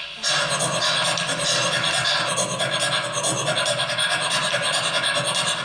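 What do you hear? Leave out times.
Live percussion: a few evenly spaced strokes.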